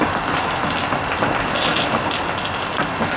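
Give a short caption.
Small wood fire of split logs crackling over burning tinder, with scattered sharp pops and snaps.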